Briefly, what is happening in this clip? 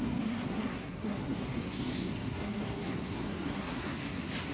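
Steady scraping and rubbing noise.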